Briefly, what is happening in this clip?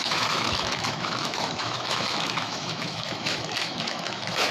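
Thin plastic bag crinkling and rustling as hands work the rubber band at its neck and squeeze out the sauce inside, with sharp crackles now and then.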